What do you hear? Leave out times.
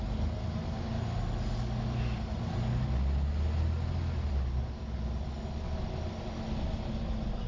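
Scania N94UB single-deck bus heard from inside the passenger saloon while under way: its rear-mounted diesel engine running steadily over road noise.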